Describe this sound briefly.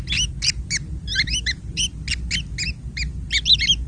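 Kingfisher nestlings calling in a rapid, continuous stream of short, high chirps, with a few lower calls among them. A low rumble runs underneath, and there is a dull thump late on.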